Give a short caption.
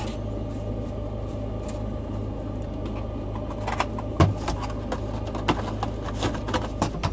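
Gas stove burner running under a kettle, a steady rushing hiss, with scattered clinks and knocks of cups, dishes and cupboard doors.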